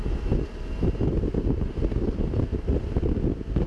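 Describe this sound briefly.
Mazda MX-5 race car's four-cylinder engine heard from inside the car, running hard. Its pitch climbs repeatedly and drops back at each gear change, over heavy wind and road rumble.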